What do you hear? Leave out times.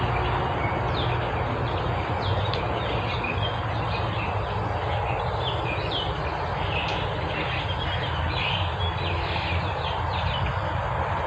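Rural outdoor ambience.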